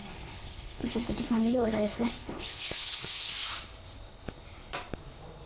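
A cricket trilling in one steady high note throughout, with a hiss lasting about a second near the middle and a few sharp clicks near the end.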